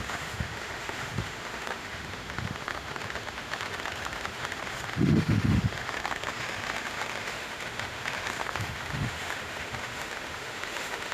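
Rain falling on wet ground and leaves: a steady patter of fine crackling drops. A brief loud low thump comes about five seconds in.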